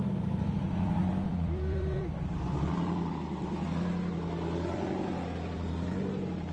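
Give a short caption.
Jeep Cherokee's engine revving up and down repeatedly under load as it crawls up a rock ledge.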